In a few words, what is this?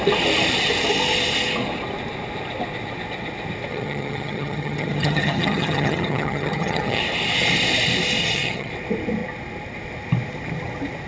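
scuba regulator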